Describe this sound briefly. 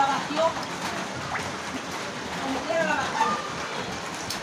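Steady rain hiss, with faint voices in the background.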